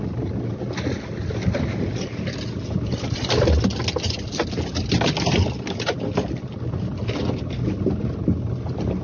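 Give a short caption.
Yamaha 15 hp outboard motor running steadily as the small boat trolls, with water splashing along the fibreglass hull and wind.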